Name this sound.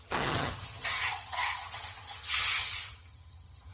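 bike tyre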